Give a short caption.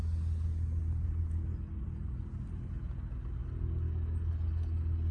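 Electric drive motor and gearbox of a Cross-RC UC6 6x6 RC model truck running with a steady low drone.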